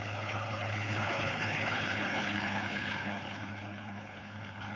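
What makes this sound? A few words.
tractor engine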